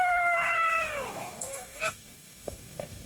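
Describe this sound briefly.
Domestic cat yawning aloud.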